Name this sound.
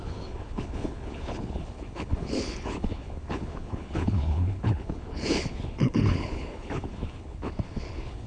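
ice auger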